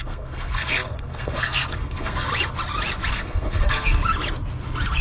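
Fishing reel cranked hard while a hooked bass is hauled in through matted pond weed and bank grass: a run of dry, irregular zipper-like scratching and rustling.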